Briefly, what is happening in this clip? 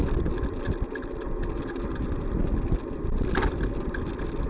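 Car engines and traffic running in a queue at a red light.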